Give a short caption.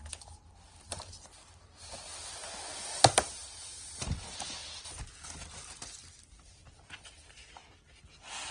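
Packaging being torn open and crinkled by hand while unboxing a vinyl double LP, in irregular scratchy bursts.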